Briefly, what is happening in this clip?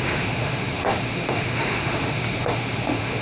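Wooden spoon stirring risotto in a pan, giving about ten short, irregular knocks and scrapes against the pan.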